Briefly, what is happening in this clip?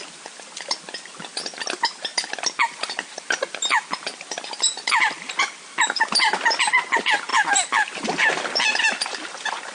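A group of coots calling.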